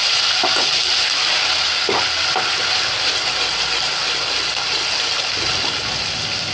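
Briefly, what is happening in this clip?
Ginger-garlic, green chili and cumin paste sizzling loudly in hot oil with whole spices in a steel pot.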